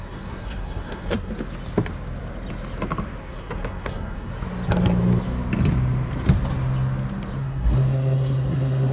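Several sharp clicks and knocks from handling the car's filler cap and the fuel nozzle. About halfway through, a filling-station fuel dispenser's pump motor starts and hums steadily, growing louder about three seconds later as diesel is pumped into the car.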